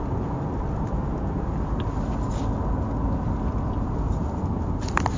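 Steady low rumble of road and engine noise heard inside a moving car's cabin. A few sharp clicks come near the end.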